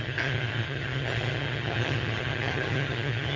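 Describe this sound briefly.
Tractor engine running at a steady low pitch as it tows a loaded trolley over rough ground.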